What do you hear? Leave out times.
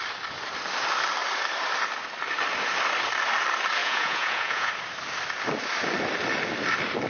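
Continuous scraping hiss of a rider's edges sliding and carving over packed snow during a fast descent, with wind buffeting the microphone in gusts that come and go.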